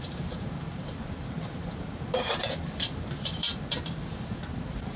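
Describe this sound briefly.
Stainless steel camp cups clinking against each other and their wire hooks.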